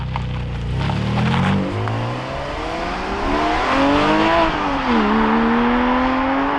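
Porsche 718 Cayman GTS 4.0's naturally aspirated 4.0-litre flat-six pulling away and accelerating hard, the engine note rising. About four and a half seconds in it drops at an upshift of the manual gearbox, then rises again.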